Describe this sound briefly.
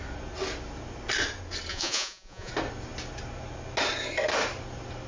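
Small metal transmission parts clicking and clinking as they are handled and set down on the workbench, with a few sharp clicks at irregular moments.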